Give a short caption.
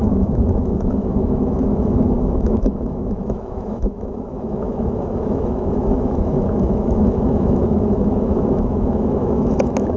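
Steady low rumble of wind buffeting a handlebar-mounted camera's microphone, mixed with a road bike's tyres rolling on an asphalt path.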